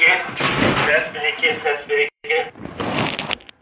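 Voice speaking without clear words, then a short burst of hissing crackle about three seconds in.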